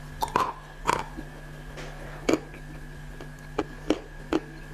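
Sticky, wet clicks and squelches of fingers working thick, creamy clay paste in a glass bowl, sharp pops coming every half second to second or so over a steady low hum.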